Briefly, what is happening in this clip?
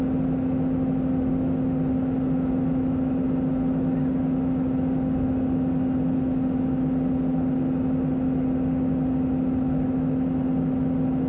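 Steady in-flight cabin drone of an Airbus A319, heard inside the cabin by the wing: engine and airflow noise with a constant low hum that does not change.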